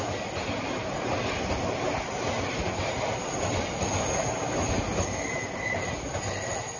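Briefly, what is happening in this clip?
JR 209 series 1000 electric commuter train running past on curved track.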